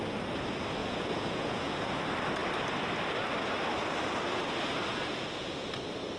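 Ocean surf breaking and washing up on a beach, a steady rushing noise that swells a little about midway.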